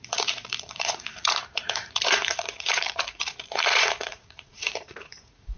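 Foil wrapper of a trading card pack crinkling and tearing as it is opened by hand. A quick run of crackles thins out about four seconds in.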